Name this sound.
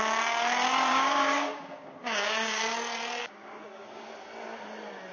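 race car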